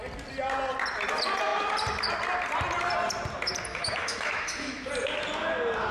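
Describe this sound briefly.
A basketball bouncing on a gym floor during play, with several voices of players and onlookers in a large gymnasium.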